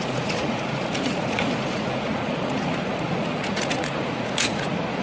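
Steady rush of flowing water, with scattered sharp clicks and snaps of dry twigs being stacked over a freshly lit tinder fire. The sharpest snap comes about four seconds in.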